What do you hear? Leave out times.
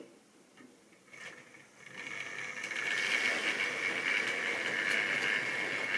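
Model railway train running past on the track.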